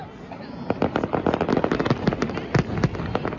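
Aerial firework shells bursting in a rapid barrage of bangs and crackles, thickening about a second in and thinning out just before the end.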